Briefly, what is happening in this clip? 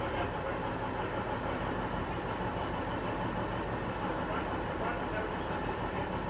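XPT diesel power car engines running under steady power as the train departs, a loud, even drone with no change in level.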